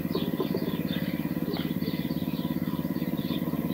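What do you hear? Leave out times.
Outdoor background sound.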